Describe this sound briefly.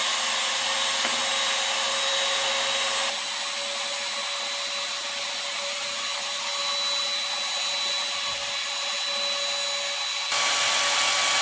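Irregular scraping strokes of a hand tool worked along a wooden form holding cured green resin.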